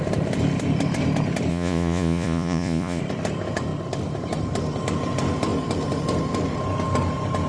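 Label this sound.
kart engine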